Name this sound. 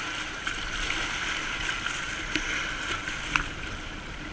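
river water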